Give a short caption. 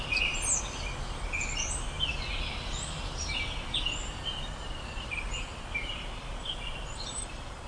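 Many small birds chirping and trilling in a woodland dawn-chorus-like mix, with a steady low rumble underneath.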